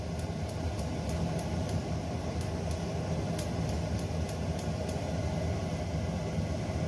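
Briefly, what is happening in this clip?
Egg frying in oil in a steel wok, with faint crackles and pops over a steady low rumble.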